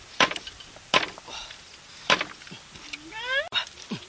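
Knife chopping roasted duck on a wooden chopping block: three sharp chops. Near the end comes a short rising call.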